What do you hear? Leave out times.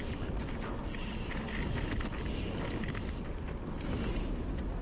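Mountain bike ridden at speed on a trail: wind buffeting the microphone over tyre and drivetrain noise, with a continuous rattle from a broken bottle cage on the frame.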